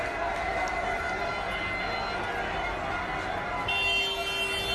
Crowd celebrates 1
A recording I made shortly after Italy beat England in the Euro-Finals 2021. People shouting and screaming, general commotion.
car, crowd, demonstration, shouting, soccer